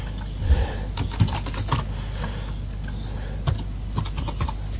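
Computer keyboard typing: faint, irregular keystrokes.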